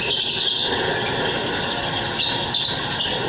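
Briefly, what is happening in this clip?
Caged aviary birds, lovebirds among them, chirping and calling in short bursts over a steady high chatter.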